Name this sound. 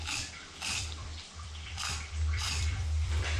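knife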